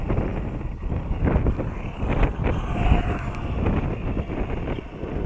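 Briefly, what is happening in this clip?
RC scale crawler truck's electric motor and drivetrain straining in surges as it climbs a steep sand bank, with its tyres spinning and flinging sand.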